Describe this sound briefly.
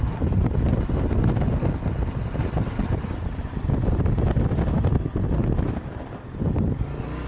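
Motorcycle engine running on an uphill ride, with heavy wind buffeting the microphone.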